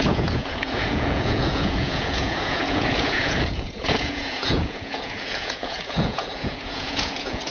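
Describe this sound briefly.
Wind buffeting the microphone and tyres rolling over dirt singletrack as a BMC Twostroke AL hardtail mountain bike is ridden fast, with scattered knocks and rattles from the bike over bumps.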